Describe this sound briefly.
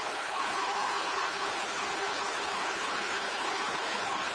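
The Cummins 6CTA8.3-G2 turbocharged, aftercooled six-cylinder diesel of a Cummins/Onan 150 kW standby generator set, running steadily at constant governed speed.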